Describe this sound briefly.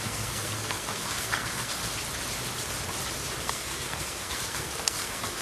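Steady rainfall: an even hiss of rain with scattered individual drop ticks.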